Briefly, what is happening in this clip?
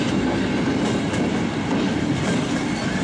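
Freight train's container flat wagons rolling past, wheels clacking over the rail joints.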